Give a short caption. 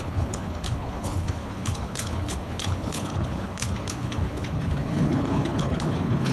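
Irregular light metallic clicks and clinks of a compression tester's hose and threaded adapter being handled and unscrewed at the engine between cylinder readings.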